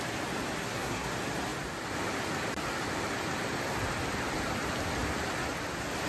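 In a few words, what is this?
rain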